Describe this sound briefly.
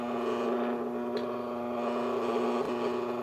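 Steady motor hum from a Disney Mickey Ears stir-arm popcorn popper as its stirring arm turns through hot bacon grease.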